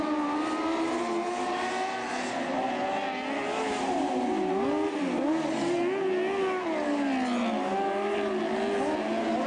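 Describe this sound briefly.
Several open-wheel dirt-track race cars running hard around the oval. Their engines overlap and rise and fall in pitch as they go into the turns and come back on the throttle.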